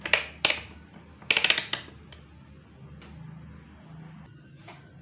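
A few sharp clicks, then a short rattling clatter about one and a half seconds in, and some faint ticks after: small hard tools or parts being handled on a workbench.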